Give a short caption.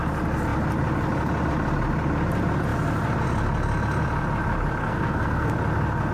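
Boat engine idling steadily with a constant low hum.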